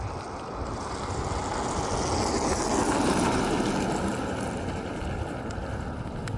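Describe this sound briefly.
Tram running along the track past the listener.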